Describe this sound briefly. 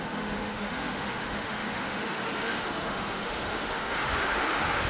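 Motorcycle riding in city traffic: its engine running under steady wind and road noise, with the traffic and a bus close alongside.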